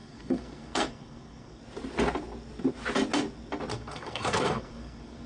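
Hard plastic parts of a Samsung VCA-SAE90A vacuum cleaner's housing clicking and knocking as they are handled and a hinged plastic cover is swung open. The sharp clicks come one at a time: a loud one about half a second in, several more, then a quick cluster near the end.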